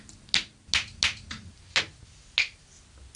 Sound effects > Human sounds and actions
Joint pops high-pitched 01
joint, joint-popping, back-crack, joints, knuckles, crack, cracking, popping, pop, back